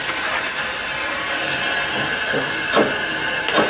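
Steady hiss of a charbroiler's gas burner flames, with two sharp metallic knocks about three seconds in as the burner and grate are handled. The cook finds this burner running too low and suspects it is not getting enough air.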